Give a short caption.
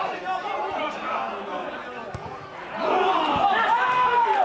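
Several people shouting and calling over one another on the pitch.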